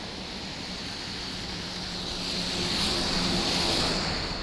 Sound effects > Vehicles
tampere bus1
bus passing by near Tampere city center